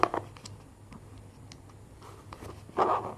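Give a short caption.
Small plastic toy pieces being handled and pressed together on a tabletop: scattered clicks, taps and scrapes, with a few louder clusters of rubbing.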